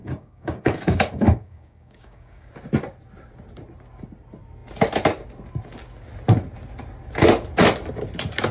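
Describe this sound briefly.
Irregular wooden knocks and thuds from old, partly rotted floorboards being pried up and pulled loose by hand.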